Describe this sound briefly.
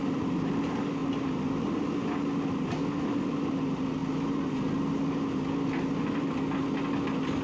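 JCB 3DX backhoe loader's diesel engine running steadily while the backhoe digs soil.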